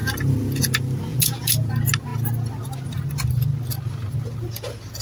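Small metal blade scraping and ticking against the charred, burnt-through spot of a projector's inverter (ballast) circuit board, cutting away the carbonised board material. There is a quick run of sharp scrapes and ticks in the first two seconds, then fewer, over a steady low hum.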